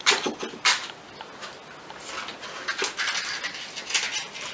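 A matchstick scraped again and again against the side of a matchbox, about five short scratchy strokes, the match failing to catch.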